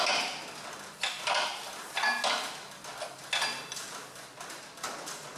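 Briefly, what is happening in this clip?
Metal clicks and clinks of a spanner working a radiator mounting bolt loose, irregular throughout.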